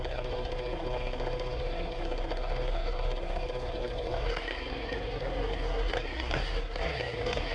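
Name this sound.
motorcycle engine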